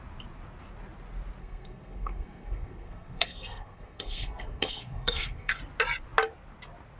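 Metal spoon scraping and clinking against a ceramic plate while scooping soup. After a few quiet seconds comes a quick run of about ten scrapes and clinks in the second half.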